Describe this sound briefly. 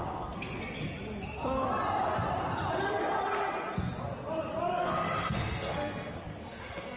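A volleyball rally in a gym: the ball struck and bouncing off the wooden floor, amid players' calls and spectators' voices carrying through the hall.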